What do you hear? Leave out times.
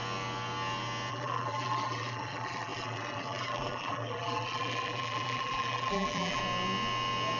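Handheld electric razor running with a steady buzzing hum as it is worked over a man's scalp.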